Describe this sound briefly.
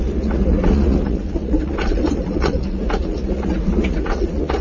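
A vehicle running along a road: a steady low rumble of engine and road noise.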